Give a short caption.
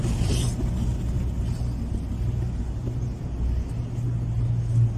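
Steady low rumble with a faint even hiss, like a motor or traffic running in the background.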